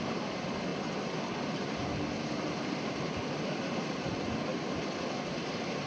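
Steady rushing outdoor noise with the general hubbub of a large crowd, no single sound standing out.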